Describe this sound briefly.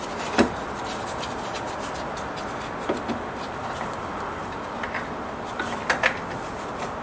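Scattered light clicks and knocks as a multi-rib serpentine belt is pushed by hand onto the engine's pulleys.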